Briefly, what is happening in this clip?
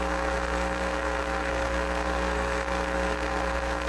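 Steady electrical hum with many overtones, faint and unchanging, picked up by the sewer-inspection camera's recording system.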